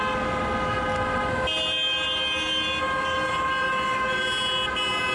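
Several car horns sounding together in long, held blasts, the mix of pitches changing about one and a half seconds in.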